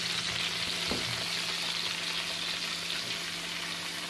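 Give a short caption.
Pieces of Thomson fish (horse mackerel) shallow-frying in oil in a frying pan, a steady dense sizzle.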